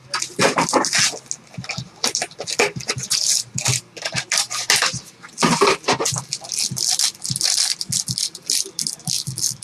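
Plastic card-pack wrappers and sleeves crinkling and rustling as trading cards are handled, in quick irregular crackles throughout.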